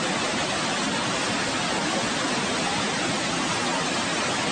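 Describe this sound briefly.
Dettifoss waterfall: a steady, unbroken rush of heavily falling water.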